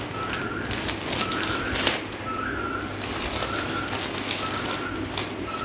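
Kraft-paper mailer bags crinkling and rustling as they are handled, while a bird repeats one short note about once a second in the background.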